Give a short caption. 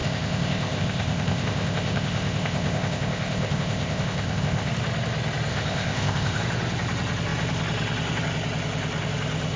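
Harley-Davidson 103 cubic-inch V-twin motorcycle engine idling steadily in a trike chassis, an even low-pitched running sound with no revving.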